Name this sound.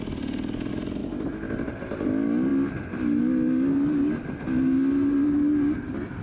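dirt bike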